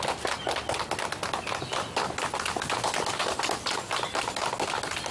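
A small group of people applauding: many quick, uneven hand claps that die away near the end.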